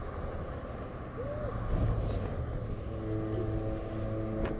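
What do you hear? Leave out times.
Road traffic passing close by: a steady rush of car tyres and engines.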